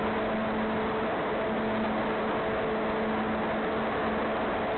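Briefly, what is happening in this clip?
Automatic box freezing plant running: a steady even rush of machinery noise with a constant low hum and a couple of fainter higher tones.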